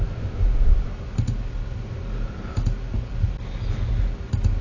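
Computer mouse button clicked three times, each click a quick double tick, faint against near-silent room tone.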